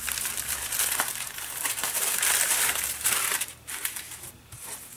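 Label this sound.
tissue paper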